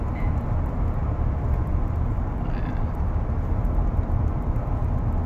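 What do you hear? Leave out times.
Steady low rumble of road and engine noise from a moving vehicle, heard from inside the cabin.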